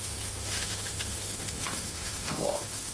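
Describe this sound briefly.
Marinated salmon skewers sizzling steadily on the hot grate of a charcoal kamado grill, with a few faint ticks and pops.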